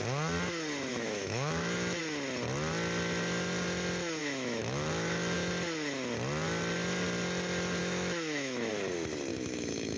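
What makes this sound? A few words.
brush cutter engine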